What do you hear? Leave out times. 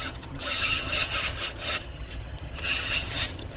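Spinning reel being cranked in three short spells of rasping whir while reeling in a hooked fish against a bent rod.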